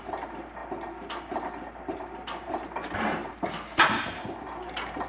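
International Harvester 10 hp Famous stationary engine running, with a sharp click about every second and a quarter. One louder bang comes about four seconds in and trails off.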